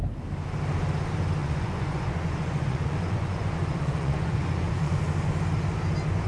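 Great Lakes freighter sounding a low, steady two-note drone that holds for about six seconds and steps up in pitch near the end, over a steady hiss.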